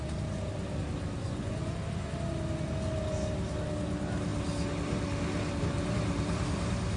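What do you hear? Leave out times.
Inside a Wright StreetCar (Volvo B7LA) articulated diesel bus on the move: a steady low engine rumble with a drivetrain whine that sinks and climbs in pitch several times as the bus slows and speeds up. Faint rattles of the body and fittings sound now and then.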